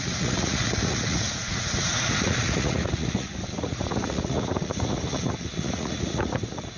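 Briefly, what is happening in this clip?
Emirates Boeing 777 jet engines running as the airliner moves along the runway.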